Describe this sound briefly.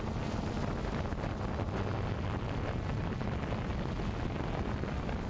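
Quadcopter drone's electric motors and propellers buzzing steadily, heard from the camera mounted on it, with wind rushing over the microphone.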